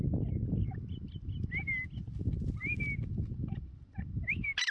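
A brown teetar (francolin) giving three short chirps about a second apart, each rising then holding level, then a sharper, louder call, over a loud low rumbling noise. The sound cuts off just before the end.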